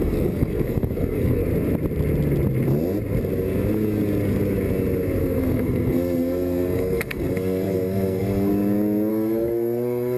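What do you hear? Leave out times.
Mazda RX-7 FC's 13B rotary engine heard from inside the race car's cockpit, pulling hard with its note rising through the revs.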